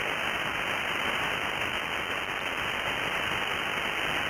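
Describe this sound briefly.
Steady static hiss from a 2 m SSB receiver (a WebSDR tuned to 144.170 MHz USB), cut off at the top of the receiver's audio passband, with no tones standing out above the noise.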